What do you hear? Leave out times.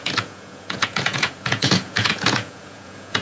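Typing on a computer keyboard.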